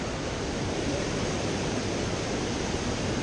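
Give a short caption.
Shallow creek rapids rushing over rocks: a steady wash of whitewater noise.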